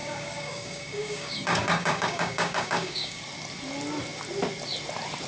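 A spatula knocking against a nonstick cooking pot: a quick run of about eight sharp taps lasting just over a second, amid faint stirring.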